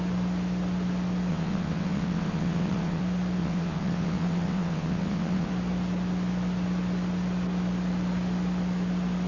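Steady hiss with a constant low hum and no other sound: the background noise of an old video recording once the race call has ended.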